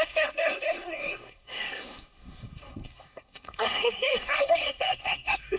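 A dog yipping and whining in quick high-pitched runs, one run at the start and another about three and a half seconds in.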